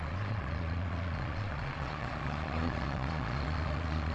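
Tractor towing a trailer, its engine running steadily.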